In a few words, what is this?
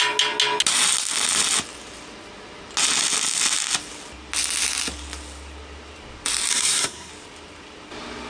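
welding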